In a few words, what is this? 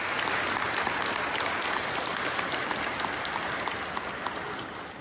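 applause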